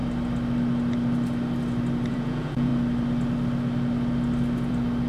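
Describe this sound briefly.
Microwave oven running with a steady low hum while heating food.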